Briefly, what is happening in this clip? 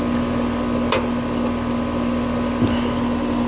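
Steady machine hum.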